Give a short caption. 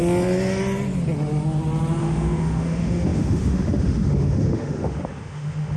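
Street traffic with a steady low rumble.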